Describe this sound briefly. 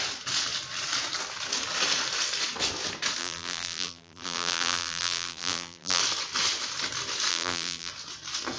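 Thin paper sheet crinkling and rustling as hands fold and roll it tightly around a filled pita wrap, with a few short pauses.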